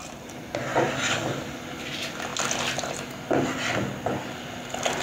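A spatula stirring, scooping and scraping around a pot of boiling sugar syrup, in irregular scrapes with a few light knocks against the pot.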